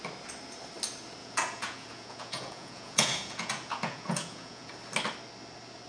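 Irregular handling clicks and light knocks, about seven in all, as dust caps are taken off the brass quick-connect fittings of a mini-split's refrigerant line set and outdoor unit, and the fittings are handled against the unit's casing.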